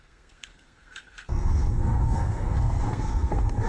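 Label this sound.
camera handling noise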